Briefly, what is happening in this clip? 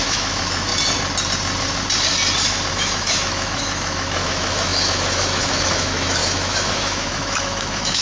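Wheeled demolition excavator's diesel engine running steadily.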